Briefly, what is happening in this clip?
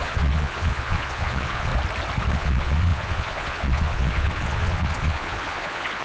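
A shallow creek flowing over rocks, a steady rushing babble.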